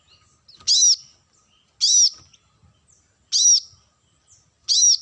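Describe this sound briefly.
Brown-throated sunbird calling.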